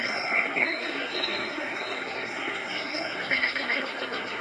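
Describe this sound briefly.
Roffie N600 white noise machine playing a recorded nature-sounds track through its speaker: birds chirping and trilling over a steady rushing hiss.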